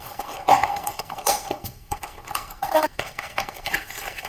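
Cardboard packaging being cut and handled: a run of sharp clicks and snaps, the loudest two in the first second and a half, with light crinkling and rustle between them.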